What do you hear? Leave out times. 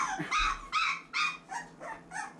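25-day-old boxer puppies whining and yelping in short, high-pitched cries.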